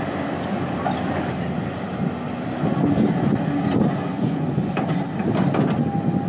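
Excavator running at a dig site, with several sharp metallic clanks and knocks from the machine at work, bunched together in the middle of the clip. Near the end a thin, steady whine comes in.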